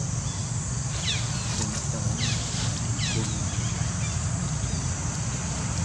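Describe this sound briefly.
Outdoor ambience.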